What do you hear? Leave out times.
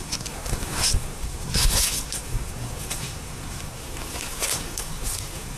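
Scattered light taps, clicks and rustles as a small papillon dog noses and paws at a laptop screen close to the microphone.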